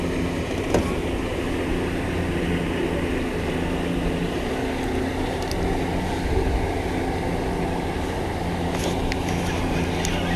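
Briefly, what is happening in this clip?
Boat motor running steadily: a constant low hum with a steady tone over it. A few short knocks and clicks sound through it.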